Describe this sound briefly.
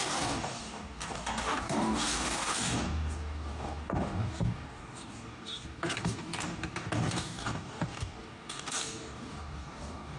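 Handling of a metal cake tin and oven tray: scattered clicks and knocks with two stretches of scraping.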